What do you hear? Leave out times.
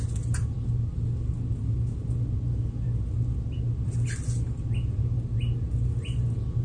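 A steady low hum throughout, with faint high chirps in short runs of four to six, several times over. A few brief soft scratchy clicks come between them.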